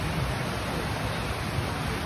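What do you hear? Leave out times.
Steady, loud rush of water from an artificial sheet-wave surf machine, with water pumped up the padded slope in a continuous flow.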